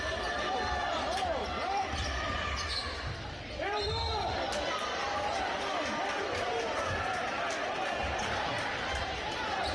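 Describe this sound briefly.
A basketball bouncing on a hardwood gym floor during play, with players' and fans' voices over a steady crowd murmur in a large, echoing gym.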